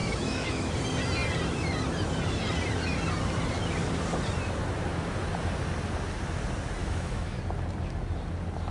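Stormy sea: waves and wind in a steady rush, over a low steady drone. Short high cries sound over it during the first half.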